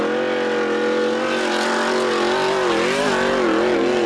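Off-road racing buggy's engine running hard at high, steady revs. About two and a half seconds in, the revs waver up and down.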